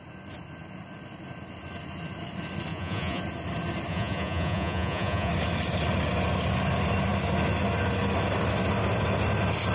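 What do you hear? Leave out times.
Union Pacific diesel locomotives, a three-engine light move with no cars, passing through a road crossing.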